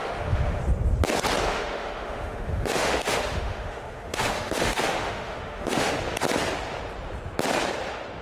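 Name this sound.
firework battery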